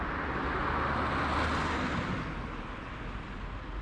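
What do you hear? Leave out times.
Road traffic: cars passing one after another, each swelling and fading.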